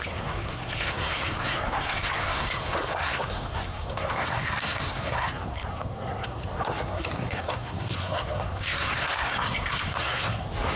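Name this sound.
water splashing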